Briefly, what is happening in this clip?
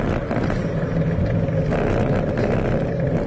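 Steady rumble of wind and tyre noise picked up by a bicycle-mounted camera riding over tarmac, with scattered knocks and rattles from bumps in the path.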